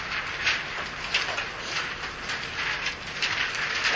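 A roomful of students rustling paper and rummaging in bags and notebooks to get out paper, a dense run of small rustles and clicks.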